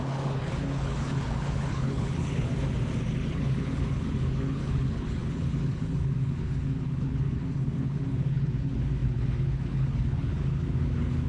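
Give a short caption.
Lawn mower engine running steadily at working speed through thick grass.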